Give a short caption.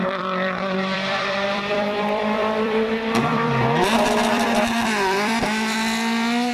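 Citroen Saxo S1600 rally car's 1.6-litre four-cylinder engine revving hard through corners. The pitch climbs and drops again and again as it shifts gear and brakes, with a few sudden breaks.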